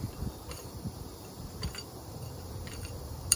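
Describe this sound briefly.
Light metallic clinks and ticks of steel pushrods being drawn out of a John Deere 2010 engine's cylinder head and handled.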